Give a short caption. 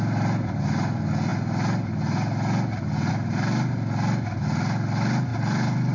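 Small-block Chevy V8 of a mud-bogging pickup running at high revs under heavy load as it pushes through deep mud and water.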